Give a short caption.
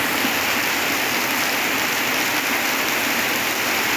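Heavy rain falling steadily through tree leaves and onto wet ground, an even, unbroken hiss with no let-up.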